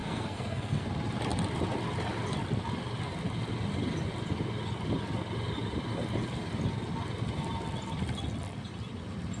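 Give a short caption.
Motorcycle engine running steadily while riding along a street, with wind and road noise.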